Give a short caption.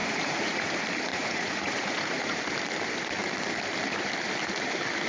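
Swollen creek in flood, muddy water rushing steadily over a field, with scattered faint ticks over the rushing.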